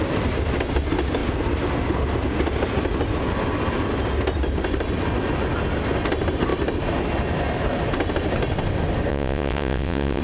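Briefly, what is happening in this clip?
Freight cars of a long mixed train, tank cars and boxcars, rolling past close by: a steady rumble and clatter of steel wheels on the rails.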